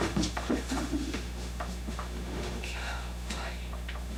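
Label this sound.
scissors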